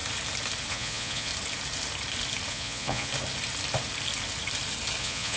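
Sliced onion, tomato and green pepper frying in oil in a pan: a steady, gentle sizzle with small crackles, and a few louder ticks about two and a half, three and a half and four and a half seconds in.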